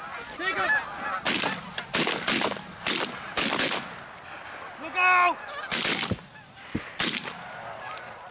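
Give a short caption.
Canada geese honking in flight.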